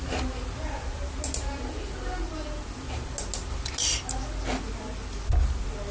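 Sharp small clicks over faint room tone: two close together about one and a half seconds in, a cluster of four or five around the middle, and a click with a dull thump near the end, the loudest of them.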